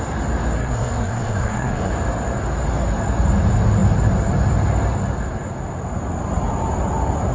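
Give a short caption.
NJ Transit train running past: a steady rumble and rail noise that gradually dies away.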